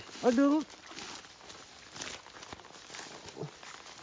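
Rustling and light scuffing as a fine monofilament gill net is hauled in through wet grass and bank plants, with small irregular clicks and crackles.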